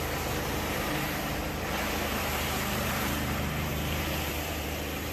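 Engine of a hot-water pressure washer running steadily at constant speed.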